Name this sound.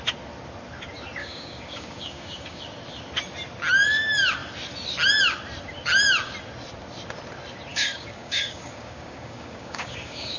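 limpkin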